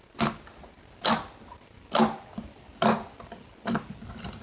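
Fingertips poking thick white slime, each poke giving a sharp wet pop, four of them about a second apart. Near the end come softer, scrappier squishes as the slime is pinched and squeezed between both hands.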